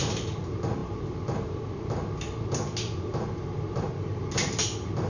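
Hand wire stripper working the insulation off an electrical cable: a run of short, irregular scraping clicks and crunches. A steady low hum runs underneath.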